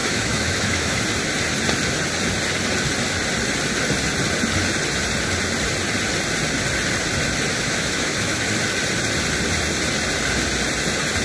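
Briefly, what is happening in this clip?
A steady, even hiss that holds at a constant level, with no distinct events.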